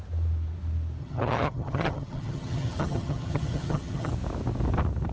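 Wind buffeting the microphone on a boat running at speed, with water rushing and splashing against the hull. There is a burst of spray about a second in and a run of short sharp slaps in the second half.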